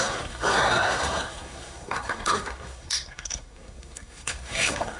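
A short breathy rush of rustling noise about a second in, followed by a few scattered light clicks and knocks of objects being handled on a tabletop.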